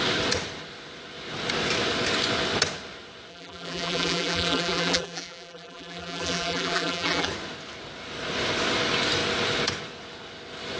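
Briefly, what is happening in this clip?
Automatic bottle filling and capping machinery running on an oil bottling line: a continuous mechanical clatter over a steady hum.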